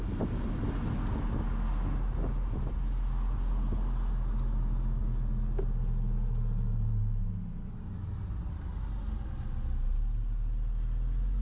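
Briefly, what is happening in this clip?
Car engines and tyre noise during a slow cruise, picked up from the open trunk of a 2021 Honda Civic Sport with a Dodge Charger following close behind.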